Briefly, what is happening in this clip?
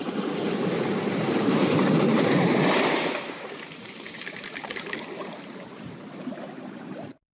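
Small ocean waves breaking and washing up a sandy beach.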